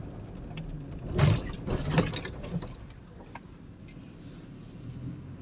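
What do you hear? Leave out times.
Car engine and road noise heard from inside the cabin while driving.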